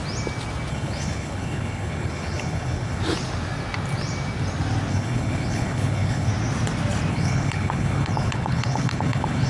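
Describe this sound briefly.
Outdoor ambience.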